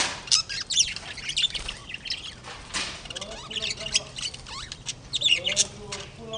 Unnamed Road, Haifa, ישראל - Haifa
field recording sunny Haifa